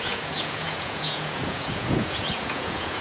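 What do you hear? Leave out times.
A flying insect buzzing briefly past the microphone, over faint bird chirps and steady outdoor background noise.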